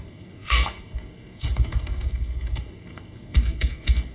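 Typing on a computer keyboard: one loud keystroke under a second in, then runs of quick keystrokes.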